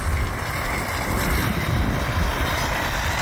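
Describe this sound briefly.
Traxxas Raptor R 4x4 VXL RC truck's brushless electric motor whining up and down in pitch as the truck drifts, its wheels spinning through snow.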